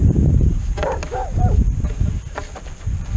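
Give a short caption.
Chainsaw cutting through a round wooden brace post.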